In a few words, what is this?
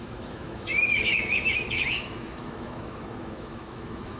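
bluebird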